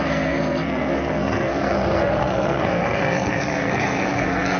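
Racing powerboat engines running at speed as hydroplanes race past, a steady, loud drone with no breaks.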